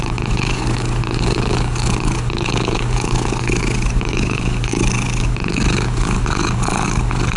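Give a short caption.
Kitten purring steadily, with many small wet clicks as it licks and grooms its paw.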